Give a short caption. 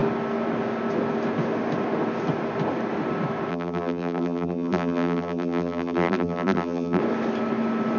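Running sound from inside a JR East 205-series electric train's motor car, its MT61 traction motors and gearing giving a steady whine at constant speed over the rumble of wheels on rail, with a few scattered clicks.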